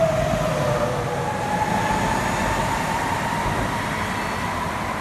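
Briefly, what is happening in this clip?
Sapporo Namboku Line rubber-tyred subway train running.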